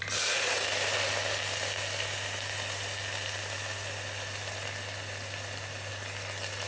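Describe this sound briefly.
Tempering frying in hot oil in an aluminium pressure cooker.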